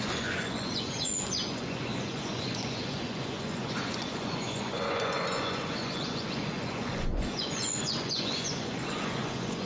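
Outdoor ambience: a steady hiss with scattered short, high chirps, a quick cluster about a second in and another around eight seconds. A single dull thump comes about seven seconds in.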